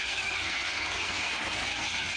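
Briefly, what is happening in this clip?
A large flock of cockatoos screeching continuously, many harsh calls overlapping into a steady din.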